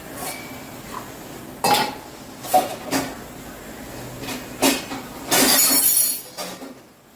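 Spoon and steel kitchen vessels clinking and knocking as ground coconut paste is added to a pot of curry: a string of separate sharp knocks, then a longer rasping scrape about five and a half seconds in.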